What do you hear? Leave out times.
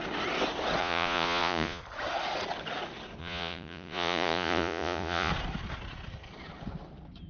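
Losi 22S SCT electric RC short course truck driving on a dirt track.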